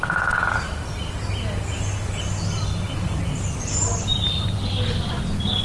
Woodpecker, Plane, Train - Ccpperas Bay